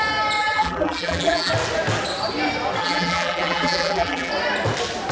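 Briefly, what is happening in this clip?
A basketball bouncing on a sports-hall floor during play, with voices calling out and echoing in the large hall.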